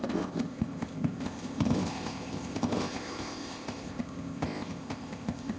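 Motorcycle engine running, its pitch rising and falling as it is revved, most clearly about two and three seconds in. It cuts off abruptly just before the end.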